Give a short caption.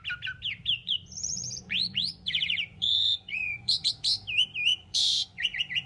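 Asian pied myna singing.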